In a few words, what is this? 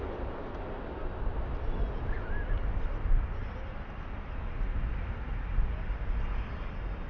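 jet airliner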